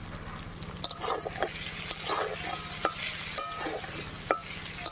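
Potato chunks sizzling in hot mustard oil in a metal kadai while a metal spatula stirs them, scraping and knocking against the pan several times. A steady low hum runs underneath.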